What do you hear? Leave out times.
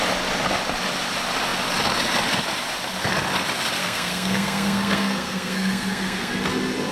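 Rough surf and boat spray hissing, with the twin outboard engines of centre-console boats running underneath, their drone rising and falling as the boats power through the waves.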